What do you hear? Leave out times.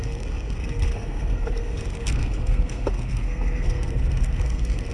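Steady low engine and road rumble of a moving car, heard from inside the cabin through a dashboard camera, with a few faint clicks.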